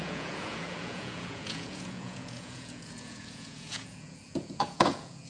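A road vehicle passing and fading away, then a few sharp taps and rustles about four seconds in as a long rifle barrel is handled.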